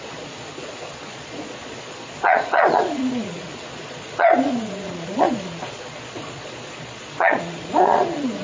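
Pug barking in three bouts, starting about two seconds in; each bout is a sharp bark that trails off into a falling, drawn-out note.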